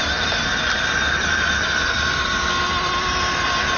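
Electric drive motor and gears of a 1/18-scale RC pickup truck whining steadily as it drives at full throttle.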